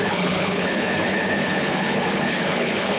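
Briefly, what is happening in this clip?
Countertop blender motor running, mixing a thick mixture in its jar.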